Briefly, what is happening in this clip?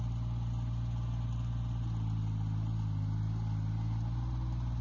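Yanmar YTB800 mini excavator's diesel engine running under working load, its pitch dipping and rising several times as the hydraulics dig and swing.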